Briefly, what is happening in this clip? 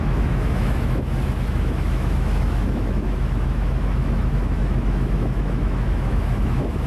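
Wind rumbling on the microphone aboard a moving ferry, over a steady low hum from the ship's engines and the rush of sea water past the hull.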